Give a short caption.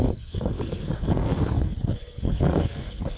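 Wind buffeting the microphone of a bike-mounted action camera and tyres rolling on the asphalt of a pump track, a loud rumble that surges and eases as the bike pumps through the rollers and berms.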